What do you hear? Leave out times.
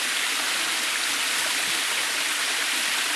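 Mountain river rushing over small waterfalls: a steady, unbroken rush of water.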